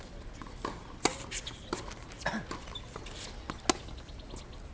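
Tennis practice rally: sharp pops of tennis balls struck by rackets and bouncing on a hard court, the loudest about a second in and again near four seconds in, with fainter bounces and footfalls between.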